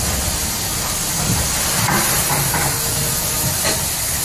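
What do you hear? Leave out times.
Superior Sidetrac 700 touch-free car wash spraying high-pressure water over a car, a steady hiss.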